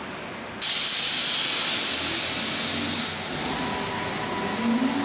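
Mecal MC 309 Nike CNC profile machining centre: a sudden loud hiss of air about a second in, easing off after a couple of seconds. Near the end a motor whine rises briefly and then holds steady as the spindle runs.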